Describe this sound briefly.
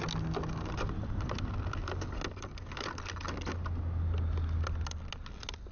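Clear plastic clamshell packaging clicking and crackling as it is slid out of a cardboard box and handled.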